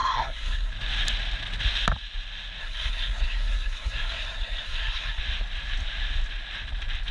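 Wind rushing over a helmet-mounted camera's microphone with the steady rumble of a downhill mountain bike running fast over a dirt trail. A sharp knock about two seconds in, from the bike hitting a bump.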